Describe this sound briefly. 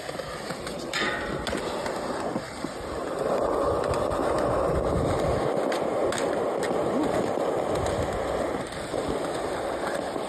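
Skateboard wheels rolling over concrete with a steady rumble, broken several times by sharp clacks of the board popping and landing as tricks are done.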